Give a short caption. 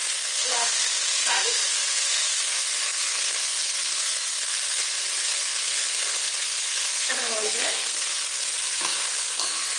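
Raw chicken pieces frying in hot vegetable oil in a stainless steel pot, a steady sizzle.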